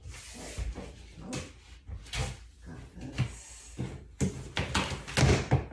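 Large cardboard shipping box being handled and pulled open: scattered scrapes, rustles and knocks of cardboard, with one loud thump about five and a half seconds in.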